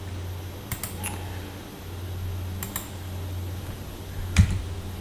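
A few separate clicks from a computer keyboard and mouse, spaced a second or more apart, over a faint steady low hum.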